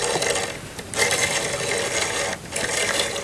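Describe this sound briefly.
Fishing reel cranked steadily, its gears whirring as lead core line is wound in against a hooked rainbow trout.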